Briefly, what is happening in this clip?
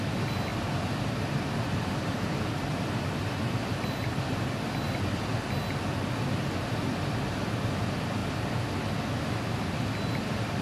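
Steady, even rushing noise with no change or distinct events.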